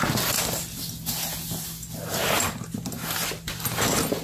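Fabric tool bag being handled and turned over: thick material rustling and brushing in short, irregular bursts.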